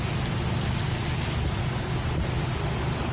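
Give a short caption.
Risense gantry bus washing machine running: a steady rushing noise over a low, even motor hum.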